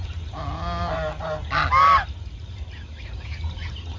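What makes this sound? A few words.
goose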